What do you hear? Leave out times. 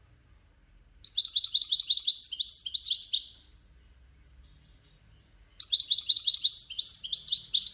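European goldfinch singing.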